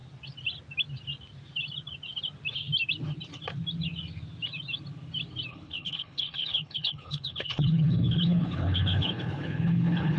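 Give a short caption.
A brood of silkie chicks peeping: rapid, high, overlapping cheeps that never stop.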